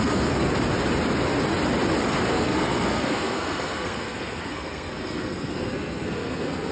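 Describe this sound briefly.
Ocean surf breaking and washing up a sandy beach.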